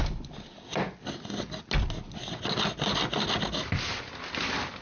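A wire snake being pushed through a thermostat base plate into a wall cavity, scraping and rubbing against wood and drywall, with several sharp knocks about a second apart.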